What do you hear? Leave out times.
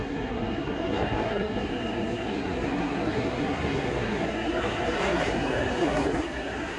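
New York City Subway R160 train pulling into an underground station. Wheels rumble and clatter over the rails.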